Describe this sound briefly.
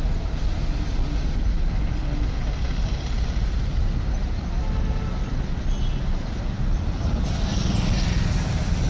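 Heavy trucks and other traffic moving through a highway toll plaza: a loud, steady rumble of diesel engines and road noise, with voices in the background.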